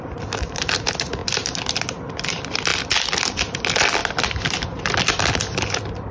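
Pokémon card booster pack's foil wrapper crinkling and tearing open in the hands: a run of sharp crackles lasting about five seconds.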